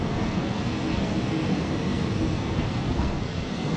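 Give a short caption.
Passenger train running along a station platform, heard from just outside the carriage window: a steady rumble of wheels on rails mixed with wind rushing over the microphone.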